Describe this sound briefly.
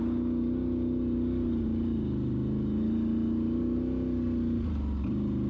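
ATV engine running under load.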